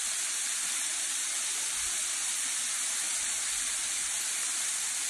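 Waterfall pouring down a rock ledge into a pool: a steady, even rush of falling water, with a few soft low bumps near the start and about two seconds in.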